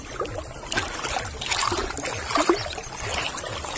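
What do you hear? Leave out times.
Shallow pond water lapping and sloshing with small irregular splashes and drips, as the water is stirred by someone wading.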